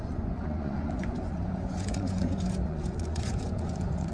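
Steady low hum inside a car's cabin, with light crinkling and scraping from about two seconds in as a cardboard air freshener is tied onto the rear-view mirror.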